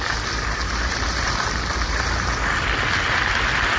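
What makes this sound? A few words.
vehicle wind noise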